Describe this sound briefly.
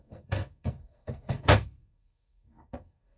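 Knocks and clunks from the plastic lid and parts of a portable washing machine being handled, a handful of them.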